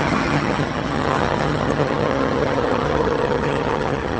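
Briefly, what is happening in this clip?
Electric go-kart motor whining under a loud rumble of tyres and chassis, heard from onboard. The whine rises and falls with speed through the corners.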